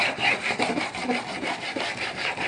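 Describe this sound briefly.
An 80 mm Japanese plane blade in a wheeled honing guide, rubbed back and forth on a wet 500-grit water stone in steady, repeated grinding strokes as the bevel is worked to raise a burr.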